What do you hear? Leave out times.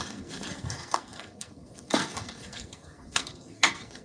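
A cheap plastic box fan being smashed and broken apart.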